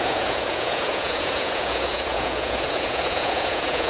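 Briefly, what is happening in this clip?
Night insect chorus of crickets in a layered ambient soundscape: a steady high trill with regular short chirps, over a continuous low wash of noise.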